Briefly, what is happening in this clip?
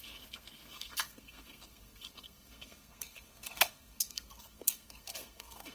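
Soft, powdery ice being bitten and chewed: scattered sharp crunches.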